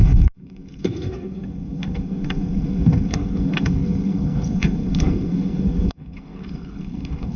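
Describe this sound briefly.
Plastic clicks, knocks and rattles from handling a small portable TV, its power plug and lead, and its clip-on stand, over a steady low hum.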